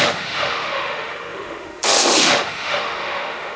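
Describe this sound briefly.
Bushmaster XM15 AR-15 rifle firing single shots.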